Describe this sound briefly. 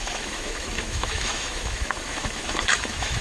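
Mountain bike riding down a rocky dirt trail: tyres rumbling over rock and dirt, with scattered rattles and clicks from the bike and wind on the camera microphone.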